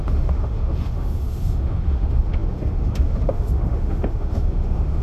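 Steady low rumble inside the cab of a moving pickup truck: engine and tyres running on a gravel road, with scattered light ticks.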